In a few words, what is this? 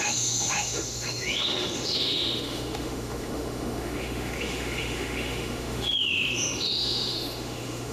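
insects and birds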